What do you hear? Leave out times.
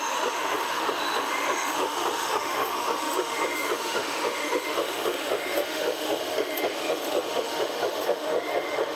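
Engine sound of a 1/14-scale RC tracked loader, heard thin with no bass, like a small speaker, with a fast regular chug.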